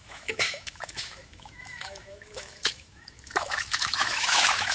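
Hands working through shallow muddy water: scattered small splashes and drips, then a steady run of louder splashing from about three and a half seconds in.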